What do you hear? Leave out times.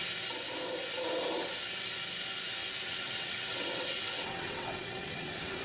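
Mazak Integrex i-100ST multi-tasking CNC machine at work: a loud, steady hiss of coolant spray over a steady machine whine while it drills a 3 mm hole at 2500 rpm spindle speed.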